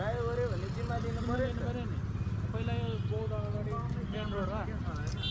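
Men talking throughout, over a steady low rumble.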